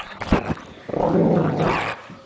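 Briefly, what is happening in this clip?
Pit bull-type dog play-growling in about four loud, rough bursts while wrestling and biting at a blanket.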